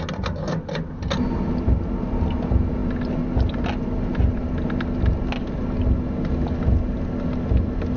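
Cooked pasta being tipped and scraped out of a nonstick pot onto a paper plate, with small scattered clinks and scrapes over a steady hum and low rumble.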